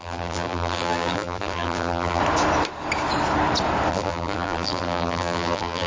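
Tennis racket striking the ball on groundstrokes, with the ball bouncing on a hard court: several sharp pops over steady background noise.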